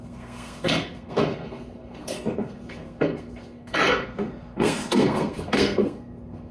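Knocks and short scrapes of a padded flat weight bench being lifted, moved and set down on a concrete floor. A few separate knocks come first, then a louder, busier run of clatter in the second half.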